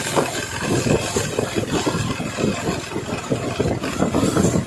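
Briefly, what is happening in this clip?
Wind buffeting a moving microphone: an uneven, gusty low rumble with no steady engine tone standing out.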